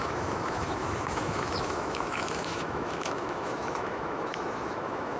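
Steady low background rush with a few scattered sharp clicks and ticks.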